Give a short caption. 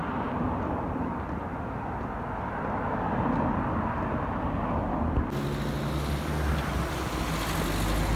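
Road traffic: cars passing on a street, the noise swelling and fading several times over a low rumble.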